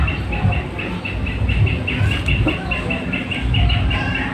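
A bird chirping steadily in the background: a short high note repeated about four or five times a second.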